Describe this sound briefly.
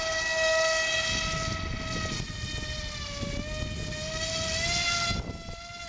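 Electric motor and propeller of an RC Powers F18 V2 foam jet running in flight.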